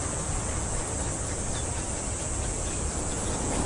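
Insects chirring in a steady, faint high-pitched trill, over a light even hiss of desert ambience.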